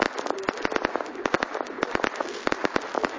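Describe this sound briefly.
Aerial fireworks crackling and popping, many sharp reports in quick, irregular succession.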